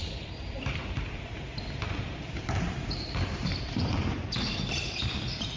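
Basketball being dribbled on a hardwood gym floor: a string of sharp, irregular bounces about every half second to a second.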